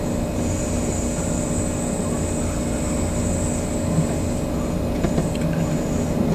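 Amtrak Crescent passenger train running at speed, heard from inside the coach: a steady low rumble of wheels on rail, with a faint high hiss above it and a few light ticks about five seconds in.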